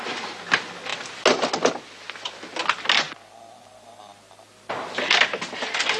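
Door sounds: a few separate knocks and clicks as a door is handled. After a short lull about four and a half seconds in, there is a busy run of rustling, scuffing and small knocks.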